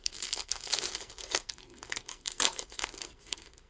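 Foil trading-card pack wrapper being torn open and crinkled by hand: a run of irregular crackles that dies down near the end.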